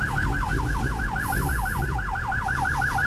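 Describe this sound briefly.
Ambulance siren sounding continuously in a fast, steady warble, over a low rumble of traffic.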